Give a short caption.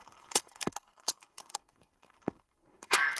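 Paintball markers firing on the field.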